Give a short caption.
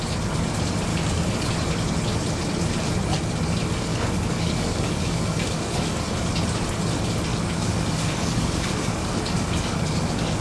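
Steady hiss of running or splashing water.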